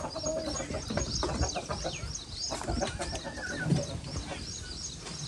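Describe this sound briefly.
Chickens clucking.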